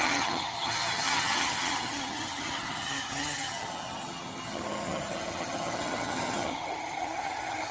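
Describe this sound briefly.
RC model hovercraft (Griffon TDX2000 scale model) running its lift fan and ducted thrust propellers on dry ground.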